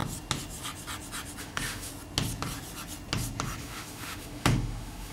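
Chalk writing on a blackboard: a string of faint, short scratches and taps as a word is written, with one firmer tap about four and a half seconds in.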